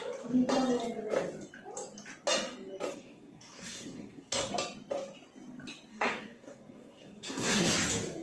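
Stainless steel bowl and pressure cooker pot clinking and knocking as washed, cut vegetable pieces are handled and tipped into the cooker, with about a second of rushing, splashing water near the end.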